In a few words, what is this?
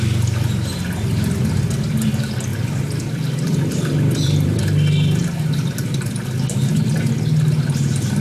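running water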